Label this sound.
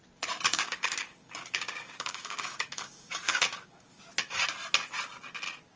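puppy claws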